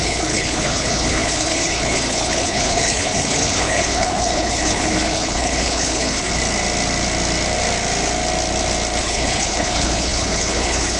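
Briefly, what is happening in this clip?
Dynamic track stabilizer's diesel engine and machinery running steadily, with a thin, steady high whine over the engine noise.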